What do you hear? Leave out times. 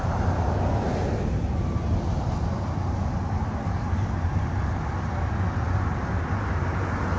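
Cars passing on the street one after another, about four, each swelling and fading, over a steady low rumble.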